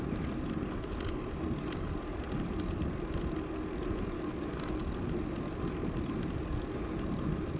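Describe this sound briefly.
Steady rush of wind over the camera's microphone, mixed with tyre noise from a bicycle being ridden on asphalt.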